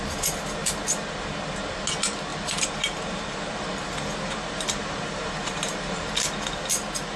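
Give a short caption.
Small metal clicks and clinks of a storeroom-function door knob lockset being handled and fitted, with a ring of keys jangling.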